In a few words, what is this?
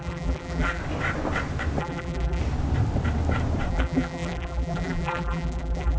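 pencil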